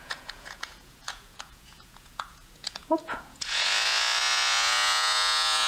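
Light clicks as a new trimming head is fitted onto a battery-powered personal trimmer. About three and a half seconds in, the trimmer's small motor switches on and buzzes steadily, its pitch rising briefly as it comes up to speed.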